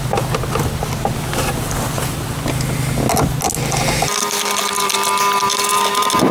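Small ratchet and socket clicking as the positive terminal clamp is tightened onto a car battery post, in scattered bursts of ticks. A steady hum lasting about two seconds sits a little past the middle.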